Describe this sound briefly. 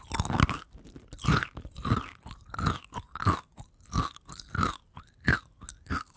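Close-miked chewing of kohakutou, Japanese crystallized jelly candy, its dry sugar crust crunching between the teeth in quick, irregular bites.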